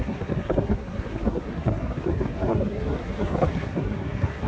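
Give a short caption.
Wind buffeting the microphone with the rumble of a moving vehicle on the road, a loud steady rush that flutters irregularly.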